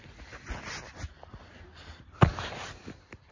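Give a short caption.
A baseball game of catch with leather gloves.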